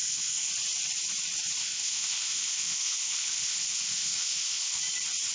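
Marinated chicken thighs sizzling steadily on a hot grill pan.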